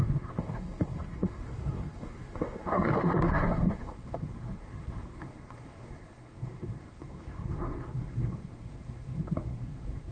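Water splashing from a double-bladed kayak paddle and small surf against a sailing kayak, with a few sharp knocks early on and one loud rush of water lasting about a second, about two and a half seconds in.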